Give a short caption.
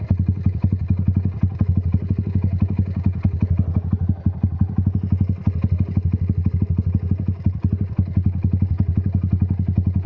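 Dirt bike engine idling steadily close by, with a fast, even firing beat.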